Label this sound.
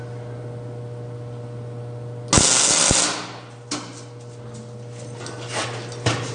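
MIG welder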